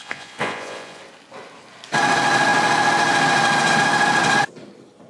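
Ninja Creami ice-cream maker's motor running as it spins its blade through the pint to fold in mix-ins: a loud, steady whine with two held tones that starts suddenly just under two and a half seconds in and cuts off about two and a half seconds later. Before it come a few light knocks and clicks of handling.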